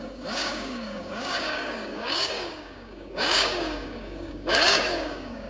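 Car engine and exhaust revved in short blips about once a second, the pitch rising and falling with each one, the two near the end louder and rougher.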